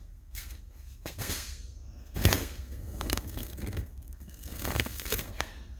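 Cardboard boxes and plastic shrink wrap rustling, crinkling and scraping as they are handled, in several short bursts, the loudest about two seconds in.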